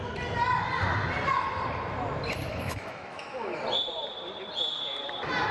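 A handball bouncing and being passed on an indoor court, echoing in a large hall, with two sharp ball impacts about two and a half seconds in. Near the end come two long, high, steady whistle blasts from the referee.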